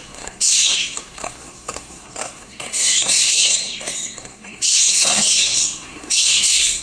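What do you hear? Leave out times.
Conures squawking again and again in short, harsh bursts. Under them comes the handling of a paper envelope being cut open with scissors and unfolded, with soft snips and rustles.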